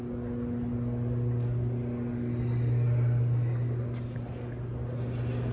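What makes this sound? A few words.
machinery hum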